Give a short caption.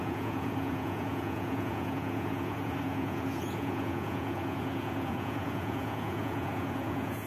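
Band sawmill running steadily with no wood in the cut: its engine-driven blade and drive idle with a constant hum.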